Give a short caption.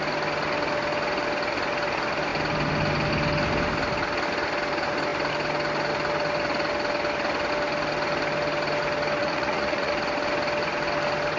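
A vehicle engine idling steadily.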